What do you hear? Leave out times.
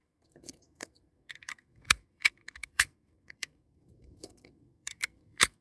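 6.5 Grendel cartridges being pushed one by one into a metal AR-15 magazine.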